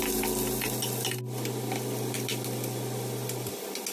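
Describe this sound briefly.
Whole spices and sliced onions sizzling in hot oil in a non-stick kadai, stirred with a steel spoon.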